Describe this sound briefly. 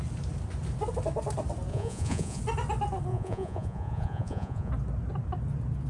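Chickens clucking.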